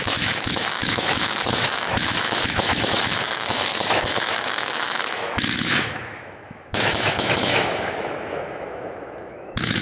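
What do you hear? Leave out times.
Aerial fireworks going off: rapid strings of bangs and crackling. There are several short lulls, each ended by a sudden fresh volley.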